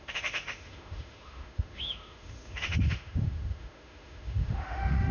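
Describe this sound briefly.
Scattered sharp snips and rustling of hand shears cutting dry sunflower stalks.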